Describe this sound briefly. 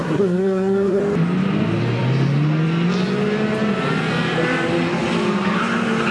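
Honda Civic Type R rally car's four-cylinder engine driven hard through the gears. The pitch climbs steeply in each gear and falls at every upshift, over and over.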